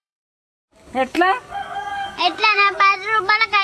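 About a second of dead silence, then a rooster crowing loudly, with a long held, rough-edged call near the end.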